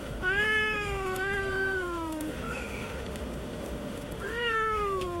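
Cat yowling: two long drawn-out calls of about two seconds each, sliding slowly down in pitch, with a short call between them.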